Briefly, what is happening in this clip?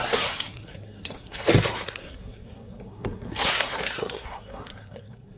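Water splashing in five short bursts, over a steady low hum.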